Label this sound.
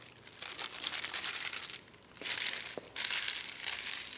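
paper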